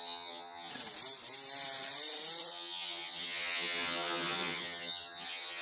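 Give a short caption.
Petrol RC buggy's small two-stroke engine revving up and down again and again as the car drives, its pitch rising and falling in repeated sweeps.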